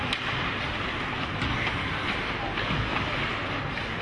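Ice hockey play on the rink: a steady scraping hiss of skates on the ice, broken by a few sharp clicks of sticks and puck.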